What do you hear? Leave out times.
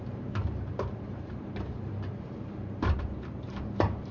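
Flour dough being kneaded by hand in a stainless steel bowl: irregular knocks and clicks as the hand and dough press and slap against the metal, over a steady low hum.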